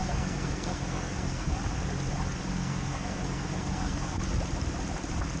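Wind buffeting the microphone over the rushing of river current around a drifting aluminium boat, with a steady low rumble underneath and a few light knocks about two-thirds of the way through.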